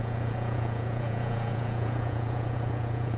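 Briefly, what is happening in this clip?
Honda Rebel 500's parallel-twin engine running at a steady cruise, holding one even note with no gear changes, over a haze of road noise.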